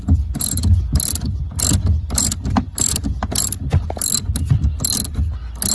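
Hand ratchet with a triple-square socket backing out the M10 bolt at the steering shaft's upper joint. The pawl clicks in a short run on each back-swing, about two swings a second.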